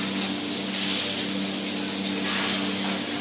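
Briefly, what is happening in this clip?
Spray foam gun hissing steadily as two-part polyurethane foam insulation is sprayed, with a few brighter spurts later on, over a constant low machine hum.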